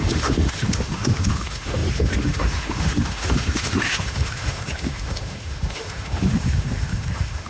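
Water sloshing and trickling in uneven pulses, with a few sharp clicks.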